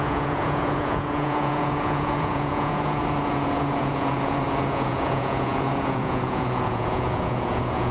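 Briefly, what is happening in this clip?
Propeller aircraft engine running steadily, heard from on board.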